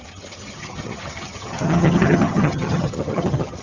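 Heavy rain pouring steadily onto grass and puddles, with thunder rumbling loudly for about two seconds starting about halfway through.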